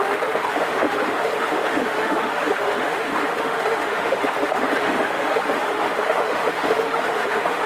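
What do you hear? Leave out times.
Shallow creek flowing right in front of the microphone: a steady, unbroken rush of running water.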